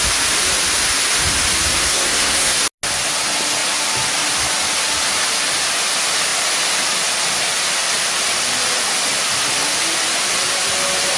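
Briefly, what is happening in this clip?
Waterfall rushing steadily as it pours down a rock face into a plunge pool.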